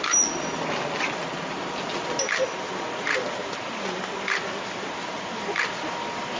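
Camera shutters clicking: about seven single sharp clicks at irregular intervals of roughly a second, the first two loudest, over a faint murmur of background voices.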